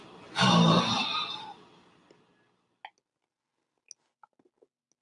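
A man's heavy sigh about half a second in, fading out, followed by a few faint small clicks.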